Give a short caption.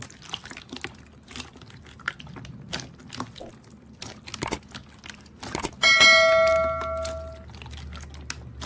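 Slime being squeezed and kneaded by hand, giving dense crackling and popping clicks: first a green slime with a cracked, hardened pink crust, later a red jelly slime packed with small beads.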